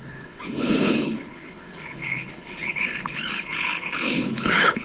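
A person breathing out sharply near the microphone twice, softly about a second in and louder near the end, with faint high chirps between.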